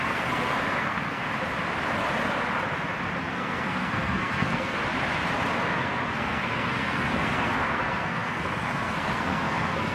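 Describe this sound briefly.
City road traffic at a busy intersection: steady engine and tyre noise from cars and motorbikes.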